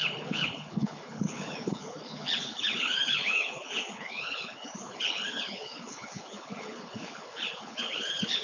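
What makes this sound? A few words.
bird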